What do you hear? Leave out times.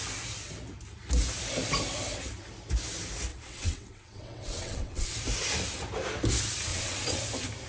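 Scattered knocks and bumps with rubbing and a hiss-like noise, irregular and unrhythmic.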